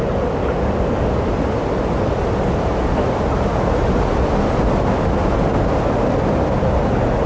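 Snowstorm wind blowing steadily through pine trees, with gusts buffeting the microphone as a low rumble.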